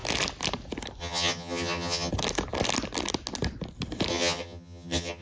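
Thin clear plastic bag crinkling and crackling in the fingers as it is picked at and pulled to get it open by hand. The small crackles come thick and fast, then thin out near the end.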